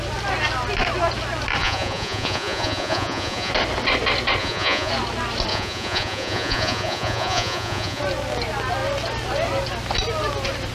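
A few scattered clicks and knocks from light footsteps and a small wind-up alarm clock being picked up and handled, with a short quick run of clicks about three and a half seconds in and one louder click near the end. All of it sits over the faint steady hum of an old film soundtrack.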